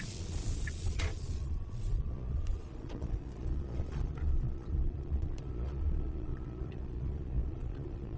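Steady low rumble of tyres and road heard inside the cabin of a Tesla electric car driving slowly and gathering speed, with a short hiss about a second in and a few light clicks.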